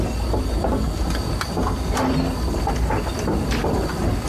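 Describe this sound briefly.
Komatsu crawler excavator travelling on its steel tracks: the diesel engine runs with a steady low rumble while the track links clank irregularly as it rolls.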